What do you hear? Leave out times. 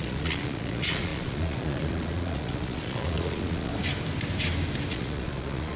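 Paint roller spreading wallpaper paste over the back of a wallpaper sheet on the floor, with short rustling and rolling strokes of paper.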